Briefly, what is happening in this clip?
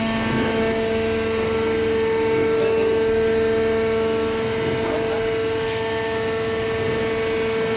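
Horizontal cardboard baler running.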